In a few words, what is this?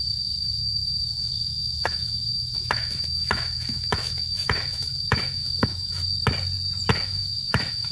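chopping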